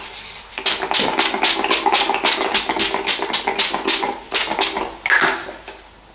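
Fingertips patting serum onto the skin of the face: quick light pats, about five a second, for some four seconds, then a single brushing stroke.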